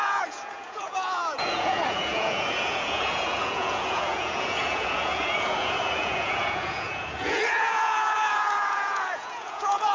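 Football stadium crowd: a short chant breaks off in the first second, then a tense murmur with scattered whistling while a penalty is lined up. About seven and a half seconds in, the away fans erupt in a loud cheer as the penalty goes in, rolling into chanting.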